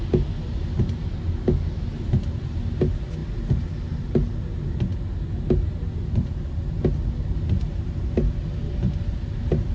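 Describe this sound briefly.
Steady low rumble of a car driving in heavy rain, heard from inside, with a regular knock at a steady beat throughout, typical of windshield wipers sweeping.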